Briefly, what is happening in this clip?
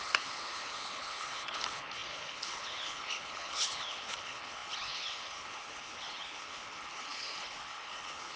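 Small birds chirping faintly.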